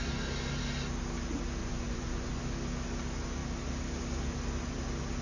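Steady machine hum with a low drone and even hiss, like a running fan. The higher part of the hiss drops away about a second in. Hand-threading the fitting adds no clear sound.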